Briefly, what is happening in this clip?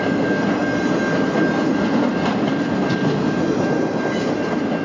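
Empty flatcars of a freight train rolling past at steady speed: a continuous loud rumble and rattle of steel wheels on the rails, with a steady high whine running through it.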